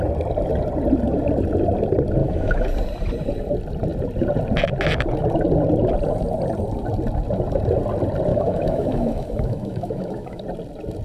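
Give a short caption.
Muffled gurgling and rumbling water noise heard through a GoPro's waterproof housing, with scattered sharp clicks and knocks.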